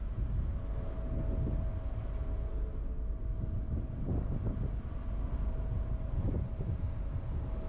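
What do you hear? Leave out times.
Wind buffeting the microphone on the open deck of a moving cruise ship, a heavy low rumble with a few stronger gusts, over a thin steady hum.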